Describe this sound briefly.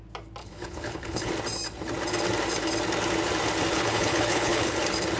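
Sewing machine stitching free-hand embroidery on fabric held in a wooden hoop.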